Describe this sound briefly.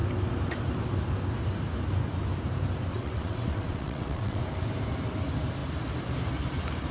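Ford Transit van's engine idling steadily.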